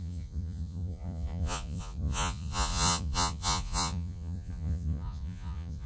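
Hot water poured from a kettle into a drip coffee filter over a metal mug, coming as a run of five or six short, loud spurts about halfway through, then a quieter pour.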